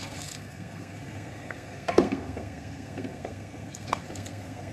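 Hot water poured from a bowl into a kadai of tomato rice, splashing briefly at the start, with two sharp knocks against the pot about two and four seconds in.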